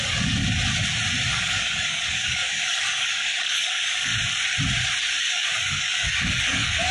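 Heavy rain pouring down in a steady hiss, with irregular low gusts of wind rumbling on the microphone.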